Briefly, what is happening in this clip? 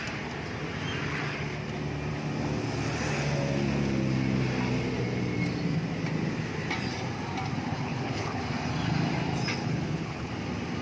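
An engine running steadily.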